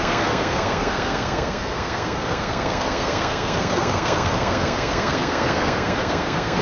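Surf washing steadily against the rocks of a jetty, an even hiss without breaks.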